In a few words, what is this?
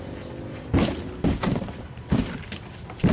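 knocks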